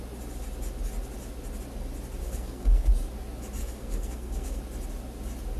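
Handwriting on spiral notebook paper: the writing tip scratches in short strokes as words are written. A dull low thump comes about three seconds in.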